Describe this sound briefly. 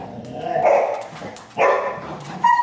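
Dogs barking in a rough play scuffle.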